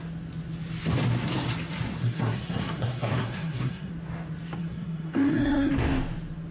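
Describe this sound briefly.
Groceries being packed into a freezer: packaging rustling and knocking at intervals.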